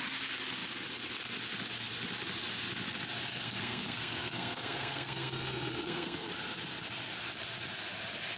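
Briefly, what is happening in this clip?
N-gauge model electric trains of a JR 485 series and an E653 series running along model track: the steady whir of the motors and the rolling rattle of the small wheels on the rails, with a low hum.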